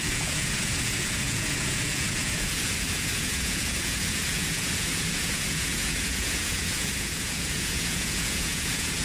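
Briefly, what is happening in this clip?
Steady outdoor ambience.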